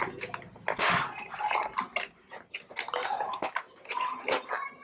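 Clear plastic packaging crackling and clicking as hands handle and pry at it to get the earphones out, in a quick irregular string of sharp crinkles.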